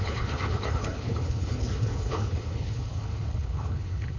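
Steady low rumble of wind buffeting a handheld microphone, with a faint hiss over it.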